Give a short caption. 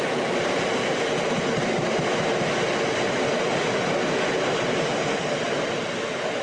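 Class 60 diesel locomotive and its long train of box wagons passing. The sound builds as the locomotive comes by.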